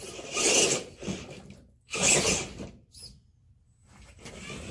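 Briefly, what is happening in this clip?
GMade R1 RC rock crawler climbing over rocks and logs: its electric drivetrain running in stop-start bursts of throttle, with tyres and chassis scraping and knocking against stone and wood.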